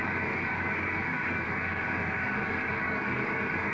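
PMSM electric motor being spun at speed by a dynamometer brake, running steadily: a hum and whine of many steady tones, strongest near the bottom.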